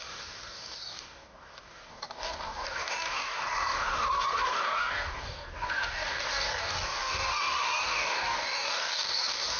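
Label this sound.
RC car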